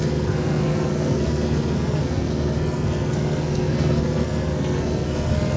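Ferry boat's engine running steadily under way, a loud, even drone heard from inside the passenger cabin.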